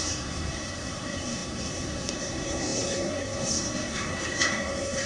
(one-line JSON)
{"title": "metal tram pole Stromovka park", "date": "2009-10-11 15:26:00", "description": "Contact mic placed on a metal tram pole in Stromovka Park. This was made during an excursion for the New Maps of Time sound workshop in October 2009. You can hear the voices of some of the participants talking in the background", "latitude": "50.10", "longitude": "14.43", "altitude": "205", "timezone": "Europe/Prague"}